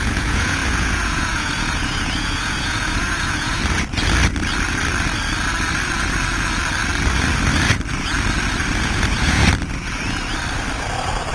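Radio-controlled drift car heard through a camera on its own chassis: a heavy rumble of vibration and tyre noise, with the motor's whine rising and falling in pitch as the throttle changes. A few brief jolts break it.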